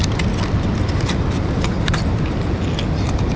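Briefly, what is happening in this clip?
Crinkling plastic packaging and sharp clicks as a hard plastic jerkbait with treble hooks is unpacked and handled, over a steady rush of wind on the microphone and fast-flowing water.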